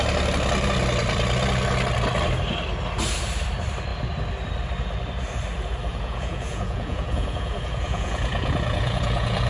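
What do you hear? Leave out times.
Diesel engine of a MAN TGS 8x8 trial truck working steadily under load on a steep dirt climb.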